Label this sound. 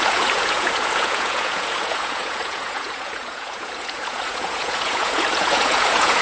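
stream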